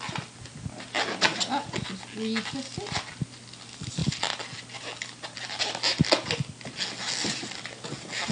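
Inflated latex twisting balloon being squeezed and twisted by hand: irregular squeaks and rubbing crackles of rubber on rubber as the bubbles are wound together.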